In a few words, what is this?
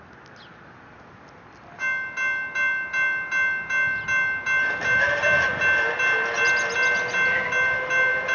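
crossing bell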